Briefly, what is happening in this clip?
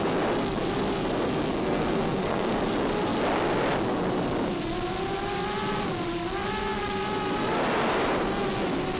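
Electric whine of an FPV racing quadcopter's four brushless motors (2204 2300kv) and 5-inch bullnose props.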